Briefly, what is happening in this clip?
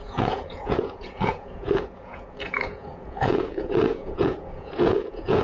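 Close-miked crunchy chewing.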